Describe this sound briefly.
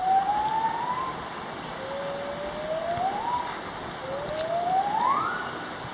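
An animal's whooping calls.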